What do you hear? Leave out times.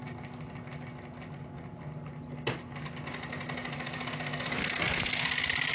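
Compressor of a homemade air conditioner running with a steady hum.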